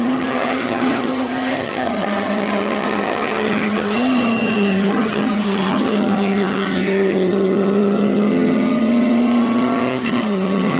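Peugeot 106 race car's four-cylinder engine running hard at high revs through a hairpin, the pitch dropping and climbing several times as the driver lifts, shifts and accelerates away.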